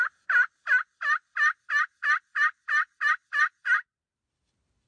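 Homemade turkey pot call worked with a wooden striker, running a series of about a dozen evenly spaced yelps, roughly three a second, each note breaking downward in pitch, in imitation of a hen turkey. The yelping stops about four seconds in.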